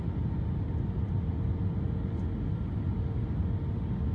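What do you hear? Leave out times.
Airbus A320 cabin noise on final approach with the flaps extended: a steady low rumble of engines and airflow, with a few faint steady tones above it.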